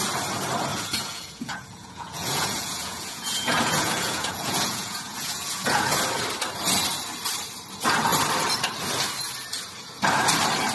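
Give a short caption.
Brick force wire mesh welding machine running through its cycle.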